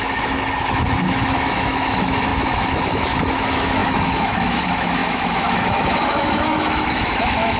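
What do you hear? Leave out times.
Caterpillar backhoe loader's diesel engine running steadily while its bucket digs in a trench.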